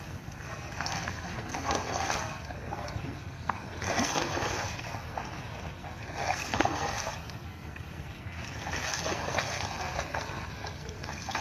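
A long wooden pole beaten and swept through shallow pond water, throwing up splashes in surges about every two to three seconds.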